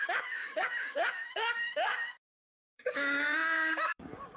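High-pitched voice giving a quick run of short rising cries, about five in two seconds, then, after a brief break, one loud held cry that cuts off suddenly.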